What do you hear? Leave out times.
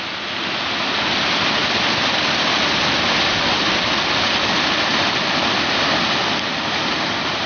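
Rushing water of a waterfall spilling into a creek pool.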